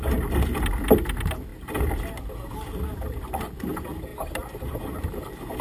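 Gusty wind buffeting the microphone in uneven surges, with signal flags flapping and snapping in the wind.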